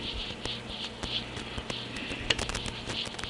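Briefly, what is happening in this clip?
Steel adjusting set screw being turned through its threaded hole in the Atlas 10F lathe's tailstock casting.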